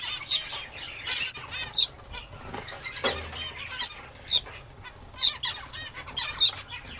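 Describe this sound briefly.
A flock of zebra finches calling together.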